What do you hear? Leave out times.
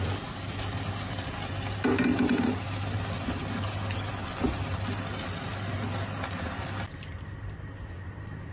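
Udon noodles and vegetables frying in a pan over a gas flame, a steady sizzle over a low hum.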